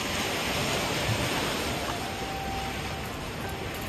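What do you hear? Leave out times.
Waterfront ambience.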